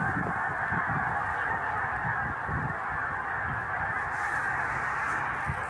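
A large flock of Canada geese in flight, honking all together in a dense, continuous chorus. A brief low rumble comes right at the start.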